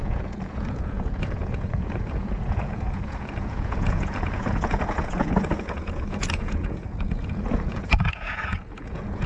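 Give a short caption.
Mountain bike riding down a dry dirt singletrack, heard from a camera on the bike: a continuous crunch and rattle of the tyres over dirt and stones, with the frame and chain clattering over bumps.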